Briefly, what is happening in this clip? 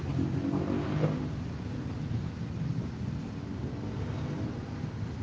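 Road traffic noise: cars, motorbikes and trucks in slow, congested traffic, a steady low rumble.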